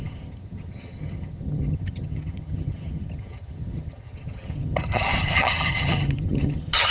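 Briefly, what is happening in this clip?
Low, uneven rumble of wind and movement noise on the microphone while travelling along the road.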